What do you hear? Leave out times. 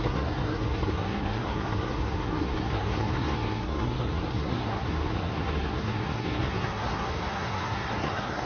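Go-kart engine running hard at racing speed, heard close up, a loud even noise with a faint steady engine tone underneath and no clear gear or rev changes.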